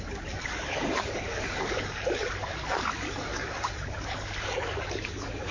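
Shallow sea water lapping and trickling among shoreline rocks, with a few short splashes about a half, two and a half and three and a half seconds in.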